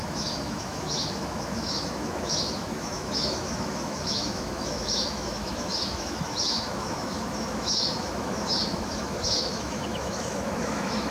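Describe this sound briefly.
House sparrow chirping.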